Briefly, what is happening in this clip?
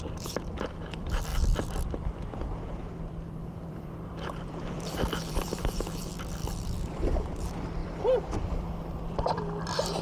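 Rubbing and handling noise of hands and fly line against an action camera while a fish is played on a fly rod, with a few sharp knocks and some brief hissing. A steady low hum runs underneath.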